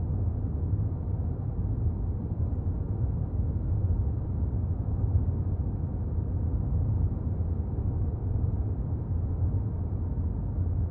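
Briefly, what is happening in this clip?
A car driving on a town road: a steady low rumble of tyres and engine that holds even throughout.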